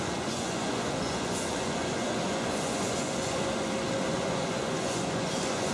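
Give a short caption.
A steel coil-processing line with a cluster roll leveler running.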